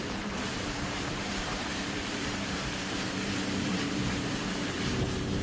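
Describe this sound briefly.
Jet ski engines running with rushing water and wind noise, the engine note stepping up and down with the throttle.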